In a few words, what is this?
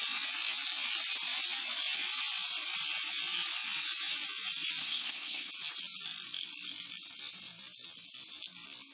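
sizzling oil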